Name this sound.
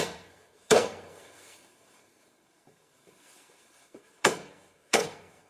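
hammer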